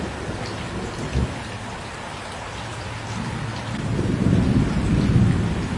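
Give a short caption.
Steady rain falling.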